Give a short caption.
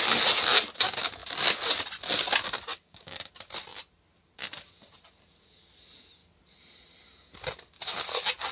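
Inflated latex modelling balloons rubbing against each other and against the hands as they are twisted and pressed into place, in long rustling bursts with short pauses.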